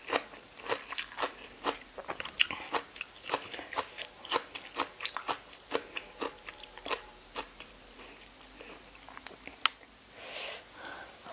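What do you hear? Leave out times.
Close-up eating sounds of razor clams being bitten and chewed: rapid crunchy, clicky chewing with a few longer wet slurps.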